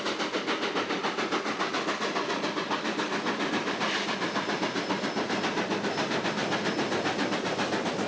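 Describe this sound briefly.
Steam locomotive working hard under load, its exhaust beating steadily as it passes with a train of passenger cars, the car wheels clicking over the rail joints.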